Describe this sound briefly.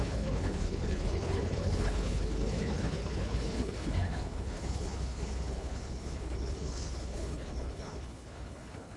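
Inside a moving city bus.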